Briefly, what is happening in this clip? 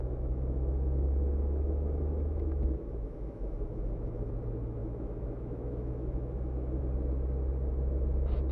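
Car engine and road noise heard from inside the cabin while driving, a steady low rumble whose engine note shifts up and down in steps with speed and gear changes, with a few short knocks from the road.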